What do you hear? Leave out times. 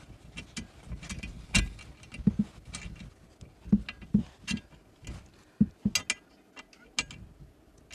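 Irregular small metal clicks and knocks, with a few louder knocks, as a bolt and hex key are worked at the lower mount of a new gas strut on a Maggiolina AirTop roof tent's steel lift arm, with hand-handling rumble.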